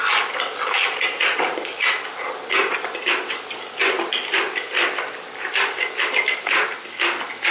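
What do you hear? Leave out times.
Close-miked eating sounds: wet chewing of soup greens and bean sprouts, a stream of small moist clicks and smacks.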